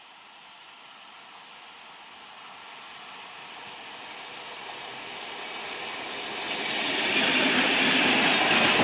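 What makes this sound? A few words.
freight train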